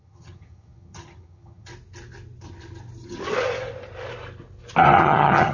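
A person gulping a drink from a large plastic pitcher, with faint swallowing clicks. A breath follows as the pitcher comes down, then a loud, breathy exhale of about a second near the end.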